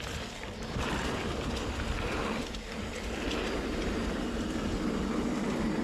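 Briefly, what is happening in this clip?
Trek Rail 7 electric mountain bike riding down a dirt trail: wind rushing over a chest-mounted action camera's microphone and tyres rumbling over the ground, with the bike clattering at intervals over bumps.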